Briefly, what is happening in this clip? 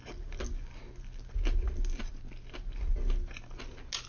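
Close-miked biting and chewing of a loaded sub sandwich: irregular wet mouth clicks and crunches.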